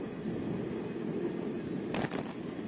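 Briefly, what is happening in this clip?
Wind and rolling road noise on a camera riding along on a bicycle.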